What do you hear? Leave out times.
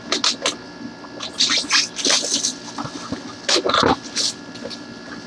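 Gloved hands handling a small cardboard trading-card box and its foil wrapper: scattered rustles, crinkles and light knocks.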